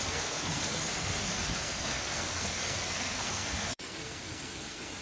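Fountain jets splashing into a canal pool, a steady rush of falling water. It cuts off abruptly about four seconds in and resumes a little quieter.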